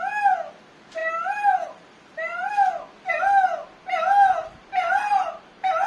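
A man imitating a peacock's call with his voice: about seven loud calls in quick succession, each rising and then falling in pitch, roughly one a second.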